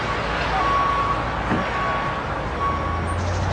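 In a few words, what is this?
truck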